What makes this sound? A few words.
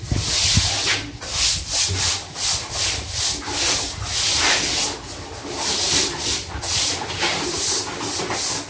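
sandpaper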